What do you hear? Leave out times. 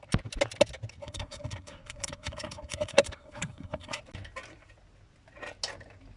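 Ratchet on a spark plug socket worked by hand to loosen a spark plug: irregular metallic clicks and knocks of the tool, with hand and tool handling around the engine.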